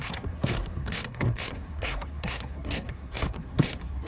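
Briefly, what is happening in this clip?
Phillips screwdriver undoing one of the screws that hold a Volkswagen Golf 6's factory radio in the dash.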